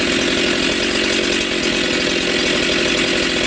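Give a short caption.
Jonsered 2171 two-stroke chainsaw running steadily with the chain out of the wood.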